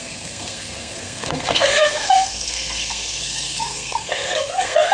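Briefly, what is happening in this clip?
Tap water running into a kitchen sink, a steady hiss.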